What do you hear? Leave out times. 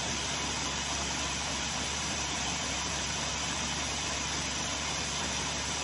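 A few clicks and knocks as the motor head of an electric mini food chopper is set onto its plastic bowl.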